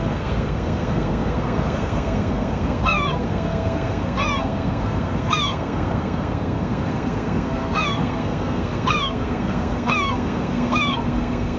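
Steady rumble of wind and water with a low hum from the passing container ship. Over it, a bird gives seven short calls, each falling in pitch, spaced about a second or two apart.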